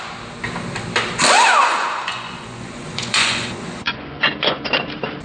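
An impact wrench fires in short bursts on the bolts of a front strut and knuckle assembly: the loudest about a second in, a weaker one about two seconds later. Then come a run of short metal clicks and clanks as the parts are handled.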